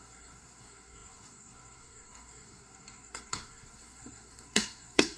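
Handling sounds from a cardboard gatefold box and a clear plastic card case being lifted out of it: two light taps a little past halfway, then two sharp clicks about half a second apart near the end.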